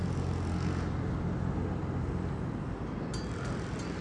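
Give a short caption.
Street traffic: an articulated Amsterdam tram rolling away and fading, under the steady noise of buses and cars.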